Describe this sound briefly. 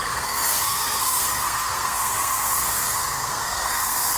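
Pressure washer spraying through a foam cannon: a steady loud hiss.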